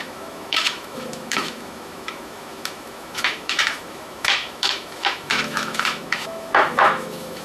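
Hands handling seasoned pork pieces on a baking tray: irregular sharp clicks and taps as the meat and fingers knock against the tray, the loudest two close together near the end.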